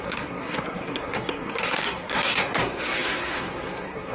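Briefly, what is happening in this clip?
Papers in clear plastic document sleeves rustling and crinkling as they are handled and leafed through, in a few irregular bursts.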